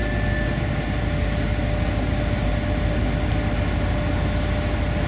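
Steady low rumble of railway station background noise with a faint steady hum. A few faint high chirps come about three seconds in.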